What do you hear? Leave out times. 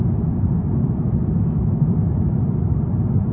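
Steady low rumble of an Airbus A350-900's engines and airflow, heard inside the cabin, with a few faint ticks.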